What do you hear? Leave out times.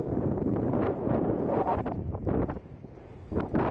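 Wind buffeting a handheld phone's microphone in irregular low gusts. It is strong for most of the time.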